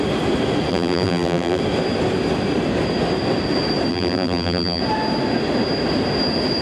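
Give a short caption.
A long train of empty open coal hopper cars rolling past, a steady loud rumble and rattle of steel wheels on the rails.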